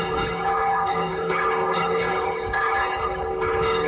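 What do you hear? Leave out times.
Full peal (plenum) of a church tower's three swinging bells, probably cast by the local Mari foundry.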